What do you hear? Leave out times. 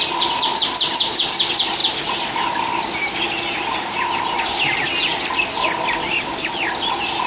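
Bush ambience: insects drone steadily and high while birds chirp throughout.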